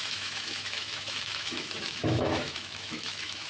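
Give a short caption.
Metal spatula scraping and knocking against a wok in quick, irregular strokes while rice is stir-fried with shrimp paste, over a steady sizzle.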